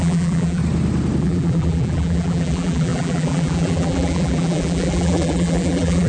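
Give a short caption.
Classic cars and touring motorcycles rolling past at parade speed, a steady low engine rumble from several engines at once.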